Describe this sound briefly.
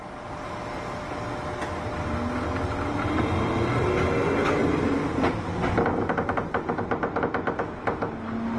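JR West 201 series electric train at a station.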